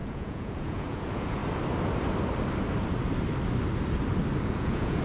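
Surf washing onto the beach, with wind buffeting the microphone.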